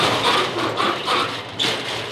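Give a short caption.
Metal roller shutter rattling.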